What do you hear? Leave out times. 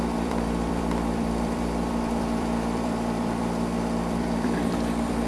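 Steady electrical hum with a faint constant hiss.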